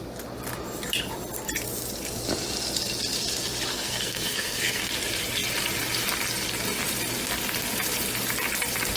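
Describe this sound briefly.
An egg frying in hot bacon grease in a cast iron skillet.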